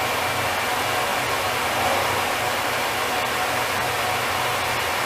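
Steady background hiss with no distinct sounds standing out.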